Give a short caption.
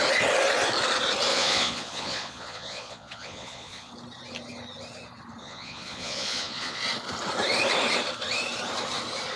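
Electric-converted Mugen MBX8 1/8-scale RC buggy on a 4S LiPo: its electric motor and drivetrain whine, rising and falling in pitch as it speeds up and slows, in three surges.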